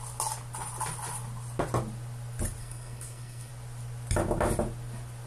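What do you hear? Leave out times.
Light clicks and clinks of a small circuit board and a soldering iron being handled and set down on a workbench: a few separate knocks.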